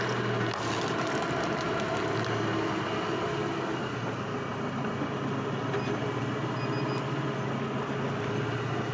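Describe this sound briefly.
A car tyre rolling slowly over plastic objects on asphalt and crushing them, with scattered crackling and several sharp cracks as the plastic gives way. Under it runs the low, steady hum of the car's engine.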